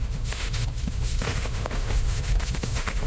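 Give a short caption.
Hands crushing and crumbling dry molded earth chunks into loose soil: a continuous dense, crackling crunch.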